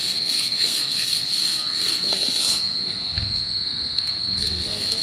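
Crickets trilling steadily on one high note, joined for the first few seconds by a second insect rasping in short pulses, about two to three a second. Two soft low thumps come near the end.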